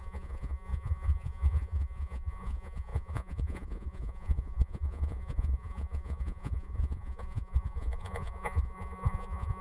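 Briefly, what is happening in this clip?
Steady, loud rumble of wind buffeting the microphone, with tyres rolling on asphalt, as a mountain bike coasts fast downhill.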